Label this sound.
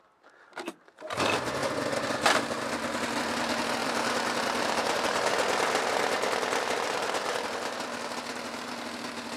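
snowmobile engine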